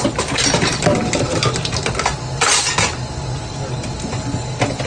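Kitchen clatter: a quick run of clicks and knocks as dishes and utensils are handled at the counter, with a short noisy rush about halfway through and a few last clicks near the end.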